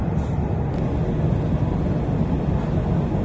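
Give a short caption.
Steady running rumble of a passenger train carriage heard from inside the cabin as it travels along the track.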